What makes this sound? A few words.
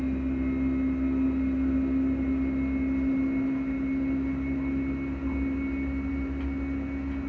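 train traction fan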